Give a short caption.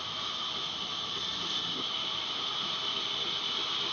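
Large sawmill band saw running steadily.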